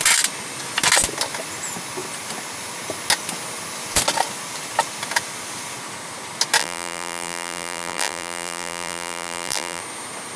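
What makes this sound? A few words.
clicks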